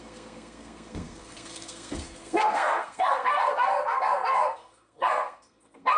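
Steady pour of chicken stock into the cooking pot, then house dogs barking in loud, repeated bursts from about two and a half seconds in.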